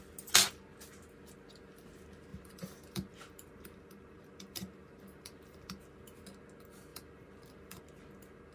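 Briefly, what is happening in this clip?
Small metal tools clicking and tapping against phone parts.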